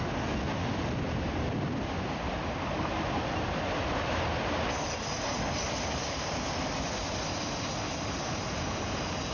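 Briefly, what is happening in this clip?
Freight train of autorack cars rolling past at steady speed: a continuous, loud rumble and clatter of steel wheels on the rails.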